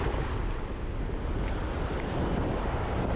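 Ocean surf breaking and washing over a rocky reef shelf, with wind buffeting the microphone in a steady low rumble.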